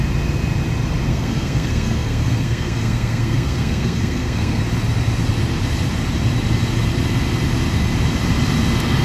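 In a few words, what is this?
construction machinery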